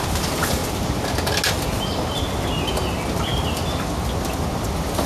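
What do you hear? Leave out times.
A crowd of domestic pigeons jostling on a tray.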